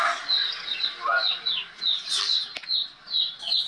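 A small bird chirping over and over: short, high, falling chirps, about three a second, with a single sharp click near the middle.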